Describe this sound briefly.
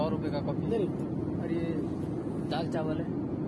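Steady jet airliner cabin noise in cruise: a low, even rush of engines and airflow.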